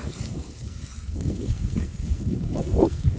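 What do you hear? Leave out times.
Molten lava flow front crackling and clinking as its cooling crust breaks, over a low rumble of wind on the phone microphone.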